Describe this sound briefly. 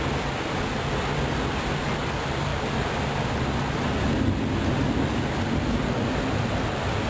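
Thunderstorm: steady rain with deep rolling thunder.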